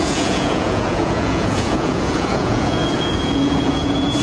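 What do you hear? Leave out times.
Subway train running along the rails with a steady rumble.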